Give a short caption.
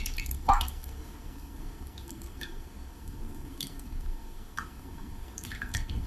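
Wet, slippery hands rubbing and pressing together, making scattered sticky, squelching clicks.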